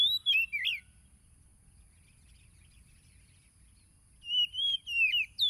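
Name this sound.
magpie-robin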